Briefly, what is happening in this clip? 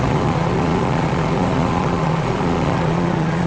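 A few clicks.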